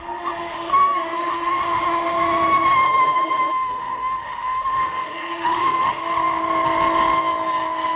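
Nissan R32 Skyline doing donuts: the engine is held high in the revs while the spinning rear tyres squeal. The pitch dips briefly about four seconds in and again near the end, then climbs back.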